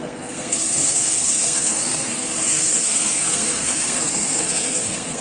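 Chicken wings sizzling in a reducing Coca-Cola sauce in a wok: a steady hiss that grows louder about half a second in and drops away near the end, over a steady low hum.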